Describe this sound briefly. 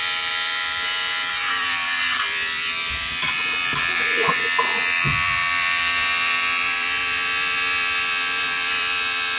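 Electric hair clippers switch on and run with a steady buzz while cutting short hair.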